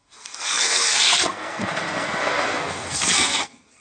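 Long breathy hissing and rubbing from a man's mouth pressed against a pit bull's muzzle in a close kiss, swelling twice: about a second in and again near the end.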